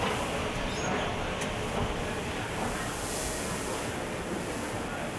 Brussels, Central Station, electric buzz
Electric buzz coming from the neon lights.
City of Brussels, Belgium, 17 August 2008